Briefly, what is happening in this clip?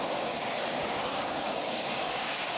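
Jet noise from a Eurofighter Typhoon's twin EJ200 turbofans running on the ground, loud and steady, with a thin high whine over it. The noise changes abruptly a couple of times.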